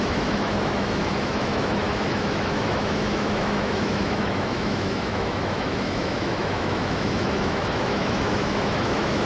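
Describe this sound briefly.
850kv brushless electric motor and 12x8 propeller of a flying wing running steadily in flight: a faint, steady hum under a loud, constant rush of air over the onboard camera's microphone.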